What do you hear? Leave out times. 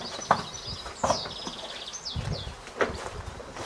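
Small birds chirping and singing throughout.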